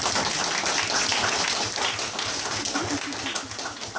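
Audience applauding, a dense patter of hand claps that begins to thin out near the end.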